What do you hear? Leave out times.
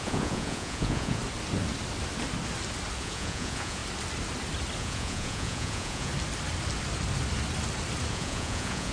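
Steady rain.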